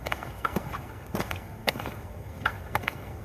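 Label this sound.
footsteps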